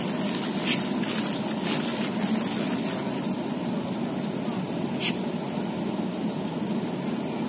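High-pitched insect trilling, steady and finely pulsed, with short breaks every second or two, over a low steady background hiss. A few faint clicks.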